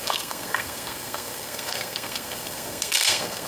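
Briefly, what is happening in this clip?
Bundles of dry fettuccine snapped in half by hand.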